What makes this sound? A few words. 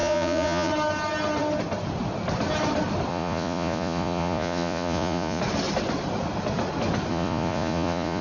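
train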